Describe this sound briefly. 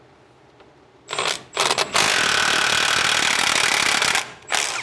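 Sockets and tools clicking and clinking.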